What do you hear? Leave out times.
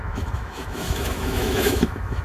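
Plastic snow shovel scraping along a snow-covered sidewalk in several separate strokes, over a steady low rumble.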